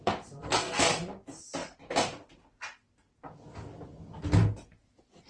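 A DOM RS8 metal lock cylinder and small parts being handled: a string of separate sharp clicks and knocks with some rubbing between them, the loudest knock about four and a half seconds in.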